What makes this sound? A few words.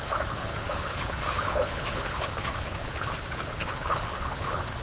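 deer footsteps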